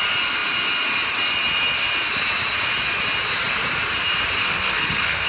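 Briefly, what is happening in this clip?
Lockheed Martin F-35B's F135 jet engine running with its lift fan engaged, in short-takeoff/vertical-landing mode.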